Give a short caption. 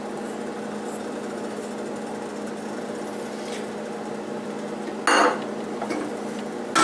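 Steady low hum with a few faint ticks.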